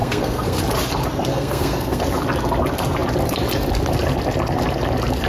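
Creamy Alfredo sauce with chicken and shrimp simmering in a steel skillet, a faint steady bubbling with many small pops.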